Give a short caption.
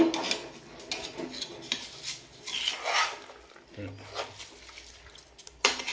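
A steel ladle scraping and stirring rice through the curry in a metal pot, in irregular rasping strokes against the pot.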